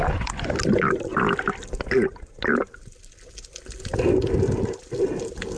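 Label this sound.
water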